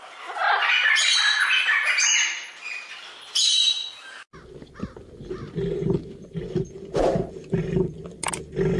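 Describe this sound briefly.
Rainbow lorikeet calling.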